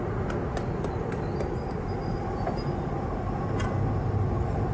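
Hand grater working cheese onto egg on a flat iron griddle, a light click with each quick stroke, about three a second for the first two seconds and once more near four seconds. A steady noisy background runs under it.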